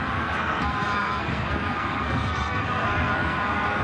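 Steady crowd noise in a football stadium during match play, an even background hubbub with faint held tones above it.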